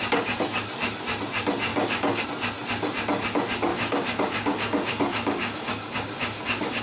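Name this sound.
power hammer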